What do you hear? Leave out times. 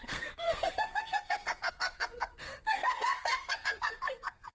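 A person's high-pitched giggling laughter in rapid bursts.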